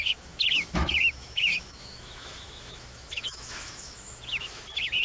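Birds chirping: quick clusters of high, rapid chirp notes that come again every half second or so, with one thump about half a second in.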